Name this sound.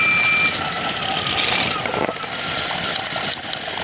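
toy train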